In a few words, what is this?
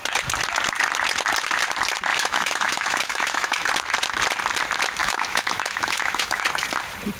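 applause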